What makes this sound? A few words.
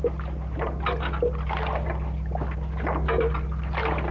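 water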